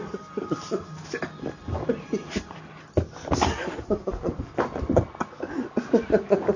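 Border collie whining in short, quick runs while it plays, mixed with knocks and scuffling on the floor.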